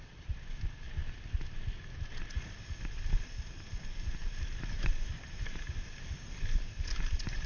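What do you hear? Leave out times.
Mountain bike riding fast down a dirt trail: a steady rumble of tyres and wind on the rider's camera microphone, with frequent knocks and rattles from the bike over bumps.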